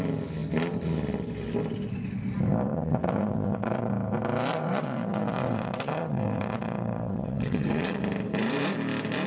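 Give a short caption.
Turbocharged Subaru flat-four boxer engines, a straight-piped WRX and a built STi, being revved hard over and over in a rev battle, the exhaust note climbing and dropping again and again.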